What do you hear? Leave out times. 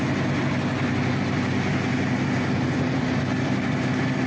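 Groundnut thresher running steadily, driven by a tractor's diesel engine, with a constant engine hum under the machine's threshing noise.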